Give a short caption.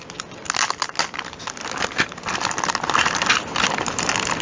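Clear plastic wrapping crinkling and rustling in irregular bursts as a toy train is unwrapped by hand.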